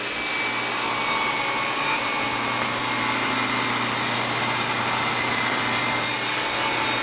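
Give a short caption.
Portable table saw running while its blade rips a long 3/4-inch-wide runner strip against the fence.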